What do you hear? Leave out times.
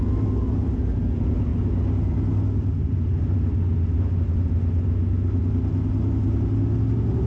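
Dirt Super Late Model race car's V8 engine running at low speed, heard loud from inside the cockpit.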